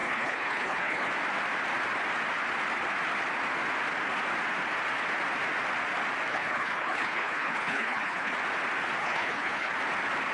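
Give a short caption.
Long, steady applause from a large audience: a dense, even clatter of many hands clapping, with no voice over it.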